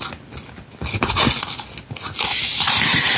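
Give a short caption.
Paper masking tape being peeled off its roll and handled: faint, irregular crackling and rustling with sharp little clicks as the strip comes away.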